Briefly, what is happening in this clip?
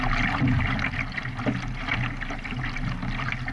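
Water sloshing and trickling around a K1 racing kayak as it is paddled, with frequent small splashes from the paddle blades and a steady wash of water along the hull.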